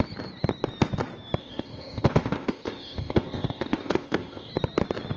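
Aerial fireworks shells bursting: a dense, irregular run of sharp bangs and booms, several a second, overlapping one another.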